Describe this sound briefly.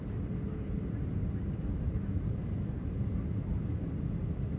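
Cabin noise of a Boeing 757-300 taxiing after landing: a steady low rumble of the engines at taxi idle, heard through the cabin.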